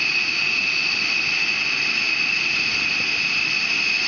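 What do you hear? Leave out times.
B-1B Lancer's General Electric F101-GE-102 turbofan engines running at low power as the bomber taxis: a steady high-pitched whine over an even rush.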